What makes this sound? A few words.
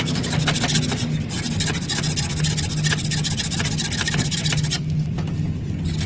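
wood scraping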